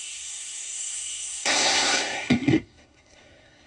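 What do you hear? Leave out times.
Small handheld heat gun running steadily.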